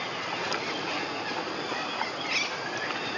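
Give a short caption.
Short high animal calls over a steady outdoor hiss.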